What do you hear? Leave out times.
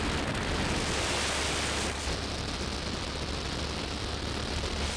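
Paramotor engine and propeller running at a steady drone, with heavy wind buffeting on the microphone in flight.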